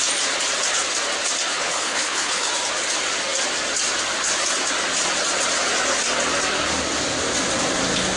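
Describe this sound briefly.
Steady rain falling on wet stone paving and puddles.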